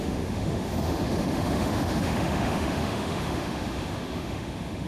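Ocean surf washing onto a beach, with wind buffeting the microphone. The roar swells about one to two seconds in, then eases off.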